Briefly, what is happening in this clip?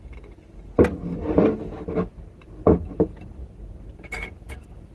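Small crunchy animal biscuits being handled on a ceramic plate.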